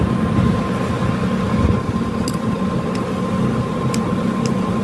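Steady low hum and hiss of background room noise, with a thin steady high tone throughout and a few light clicks about two and a half to four and a half seconds in.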